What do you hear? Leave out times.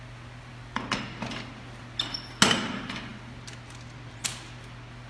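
A 25-pound bumper plate being slid onto a steel barbell sleeve.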